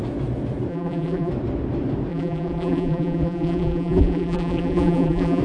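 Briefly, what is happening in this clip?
New York City Subway ② train pulling into an elevated station: a rumble that builds as the cars come alongside, with a dense clatter of wheel clicks over the rail joints. The clicks thin out as the train brakes to a stop.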